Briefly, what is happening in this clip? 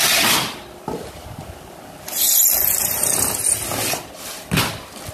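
Foil-faced foam duct panels being handled and worked by hand: irregular scrapes, rubs and light knocks.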